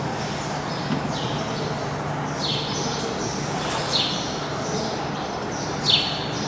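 A small bird chirping: short, sharply falling high notes repeated every second or two, the loudest near the middle and about two-thirds of the way through, over a steady low hum.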